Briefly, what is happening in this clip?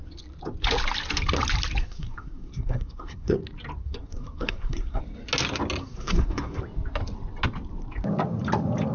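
Water splashing and dripping as crappie clipped onto a metal stringer are handled and lowered over the side of an aluminium jon boat, with scattered irregular clicks.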